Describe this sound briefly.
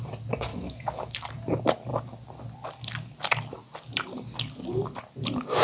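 Close-miked mouth sounds of eating spicy noodle soup: wet chewing and lip smacking, many quick clicks, with a few louder slurps of noodles along the way.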